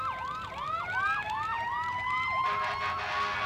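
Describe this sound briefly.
Emergency vehicle sirens.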